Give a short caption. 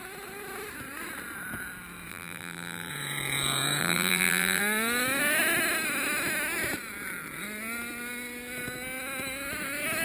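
The small HPI F4.6 two-stroke nitro engine of a radio-controlled Traxxas T-Maxx monster truck revving up and down as the truck is driven. Its pitch falls low.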